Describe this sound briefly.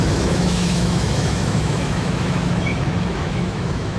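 Loaded covered-hopper grain train rolling past: steel wheels rumbling over the rails with some high wheel squeal.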